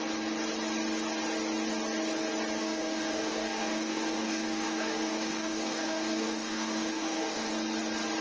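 Hydraulic rock drill on a tunnel drilling jumbo boring into the rock face: a loud, steady machine noise with a constant hum under it.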